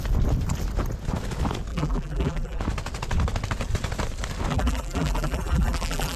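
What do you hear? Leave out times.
A wounded grouse flapping its wings hard against the ground in rapid bursts, mixed with hurried footsteps and handling on a dirt trail.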